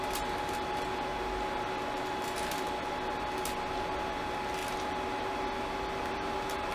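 Creality CR-10S Pro 3D printer standing powered on: a steady hum of its cooling fans with a steady whine.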